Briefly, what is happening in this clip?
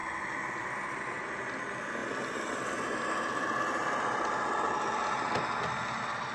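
Hornby OO gauge Sentinel model locomotive running on the layout, its LokSound 4 Micro sound decoder playing a diesel engine sound through the model's small speaker. The sound is steady.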